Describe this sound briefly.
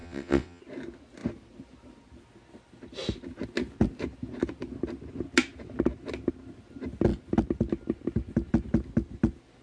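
Hands rubbing and handling the polished metal housing of a Kirby Heritage vacuum cleaner close to the microphone.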